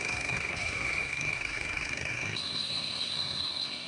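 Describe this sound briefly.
Foundry machinery running steadily, with a high whine whose pitch changes abruptly a few times, and several sharp clicks and knocks.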